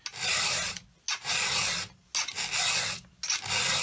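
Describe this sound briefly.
Round chainsaw file rasping across the cutters of a Husqvarna 365 chainsaw chain, hand-sharpening a dull chain.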